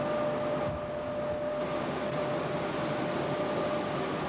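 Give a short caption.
Steady roar of heavy smelter machinery such as blowers, with a constant whine over it.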